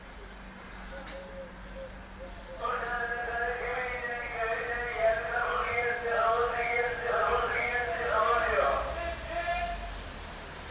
Dikkaldırım Mahallesi, Büklüm Cd., Osmangazi/Bursa, Turkey - Watermelon seller
Watermelon seller, dog barking
19 July, 12:26